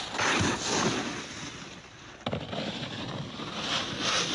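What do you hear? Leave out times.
Snowboards scraping and carving over hard snow, with several sharp knocks and clatters in between.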